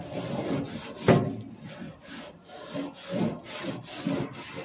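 Grill brush scrubbing back and forth over a charcoal grill's metal grates, a run of uneven rasping strokes with a louder scrape about a second in, cleaning off old residue before cooking.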